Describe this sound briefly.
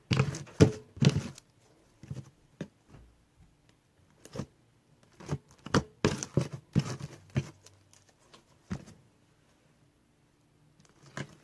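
Homemade slime being kneaded and pressed by hand, giving runs of quick sticky clicks and pops.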